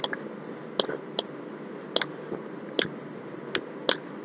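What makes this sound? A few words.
computer mouse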